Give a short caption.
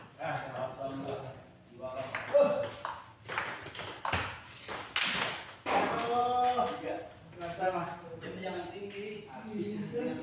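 A table tennis ball clicking back and forth off paddles and the table in quick rallies, with voices talking between points.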